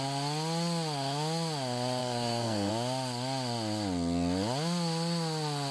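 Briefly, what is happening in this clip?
Stihl chainsaw running at high revs while ripping lengthwise along a log to cut a plank.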